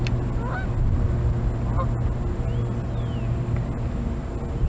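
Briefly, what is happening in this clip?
Electric trolling motor on a bass boat humming steadily as the boat creeps forward, with a few faint short chirps over it.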